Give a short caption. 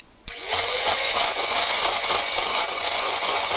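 Electric hand mixer beating a thick cream cheese and chocolate batter in a metal bowl.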